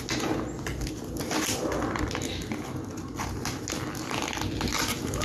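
Plastic packaging crinkling and rustling as small hands handle a toy mini backpack and its wrapped contents, with scattered light clicks.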